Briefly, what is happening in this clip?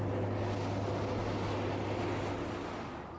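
Heavy mining road train running on the road.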